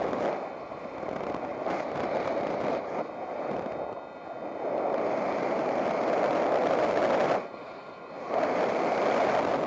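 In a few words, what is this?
wind noise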